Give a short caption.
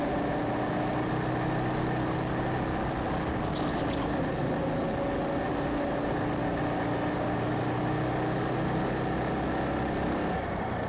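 Go-kart engine running under the driver.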